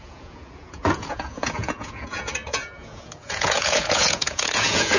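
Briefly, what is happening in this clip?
Crinkling and rustling handling noise.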